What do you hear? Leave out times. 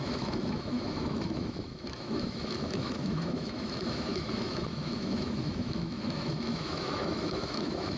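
Dog sled gliding along a packed snow trail: a steady rushing hiss and scrape of the runners on the snow, mixed with wind on the microphone.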